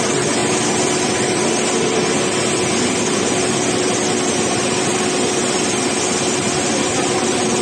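A Richpeace computerised heating-wire sewing machine running: a steady mechanical whir of the sewing head and drives with a constant hum, which stops near the end.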